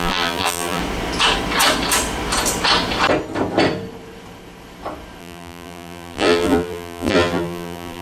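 Ratchet wrench clicking in short strokes as a nut is tightened on a truck's battery disconnect switch, stopping about three and a half seconds in. Two clunks follow a few seconds later.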